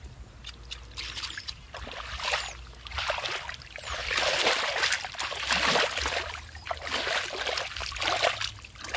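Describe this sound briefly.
Hands sloshing and splashing through shallow muddy water, groping for fish by hand.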